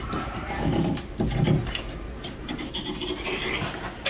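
Caulking gun pressing a bead of construction adhesive into a wall corner, with faint scraping and rubbing of the nozzle along the joint. A single sharp click comes near the end.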